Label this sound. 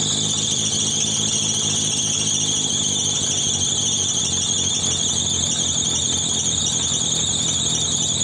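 car engine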